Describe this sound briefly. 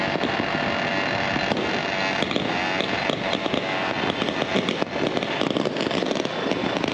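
Dense, continuous din of firecrackers and fireworks going off all across the city, with many sharp pops and bangs over a steady crackling roar.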